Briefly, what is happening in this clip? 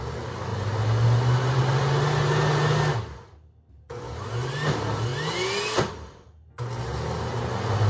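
Oster countertop blender motor running in four bursts, switched on and off with short pauses between, blending cereal and milk into a thick paste. In the third burst the pitch slides upward as the blades speed up.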